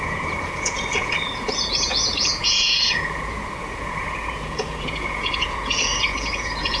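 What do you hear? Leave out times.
Great horned owlets' raspy begging calls.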